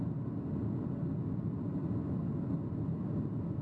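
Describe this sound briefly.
Steady in-flight cabin noise of a Boeing 737-800: the drone of its CFM56-7B turbofan engines mixed with airflow over the fuselage, heard inside the cabin from a seat over the wing. The sound holds level, with no changes in thrust.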